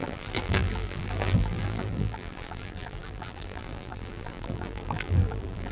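Clothing rustling and rubbing against a hand-held camera microphone inside a car, with scattered small clicks and dull handling thumps over a steady low cabin rumble.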